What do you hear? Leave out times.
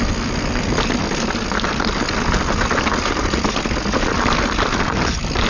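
2021 Giant Reign Advanced Pro 29 full-suspension mountain bike riding down a dry dirt and rock trail: a steady rush of tyre and wind noise, broken by frequent small knocks and rattles as the bike rolls over rocks, heard through a chest-mounted action camera.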